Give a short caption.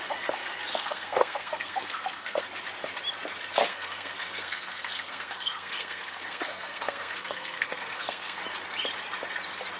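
Chickens clucking, with wing flaps and scattered clicks and rustles over a steady hiss.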